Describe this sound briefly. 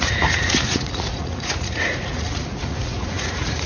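A cat panting with its mouth open after play, with intermittent light metallic jingling from a feather wand toy.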